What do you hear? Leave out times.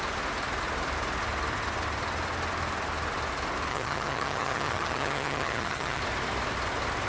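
Steady road-traffic noise: cars and trucks running and passing on a busy road, with a low engine rumble underneath.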